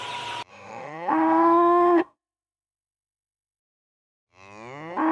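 A cow mooing twice. Each moo starts low, rises in pitch and gets louder over about a second and a half, then stops sharply; the second begins near the end. Before the first moo, about a second of noisy background with a steady high hum cuts off abruptly.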